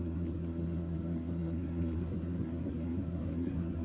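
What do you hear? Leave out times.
Steady cabin noise inside a Boeing 737-700 in flight: its CFM56-7B jet engines and the airflow over the fuselage make a deep, even drone that does not change.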